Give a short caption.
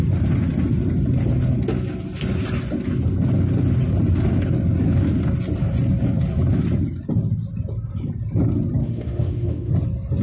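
Car engine and tyre noise heard from inside the cabin while driving slowly up a rough dirt track, a steady low rumble scattered with knocks and rattles from the bumps.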